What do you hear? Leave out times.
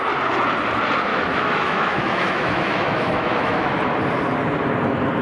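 The Blue Angels' F/A-18 Hornet jets passing overhead in close formation, a loud, steady rush of jet engine noise that holds throughout.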